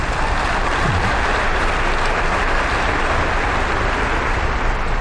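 Large audience applauding, a steady, even clapping that holds throughout.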